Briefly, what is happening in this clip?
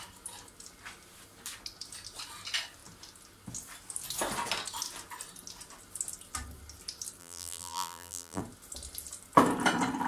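Pastries deep-frying in hot oil in a pan: steady sizzling with many small crackles and pops.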